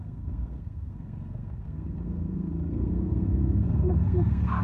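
Low rumble of a motor vehicle passing, building up to its loudest about four seconds in and then easing. A few short, high, bending calls come in near the end.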